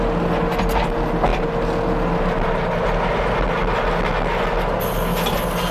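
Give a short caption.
Skid steer's engine running steadily with a constant whine, heard from inside the cab.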